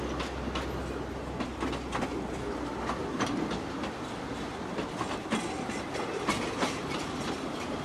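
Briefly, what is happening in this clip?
Narrow-gauge passenger coaches rolling past close by, with a rumble and wheels clicking over rail joints.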